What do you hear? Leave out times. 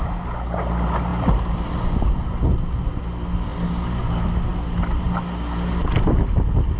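Steady low drone of a fishing party boat's machinery running, with wind and water noise over it.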